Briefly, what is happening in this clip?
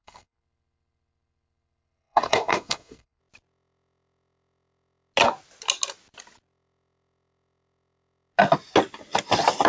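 Large plastic building blocks being pressed together and set down on a build.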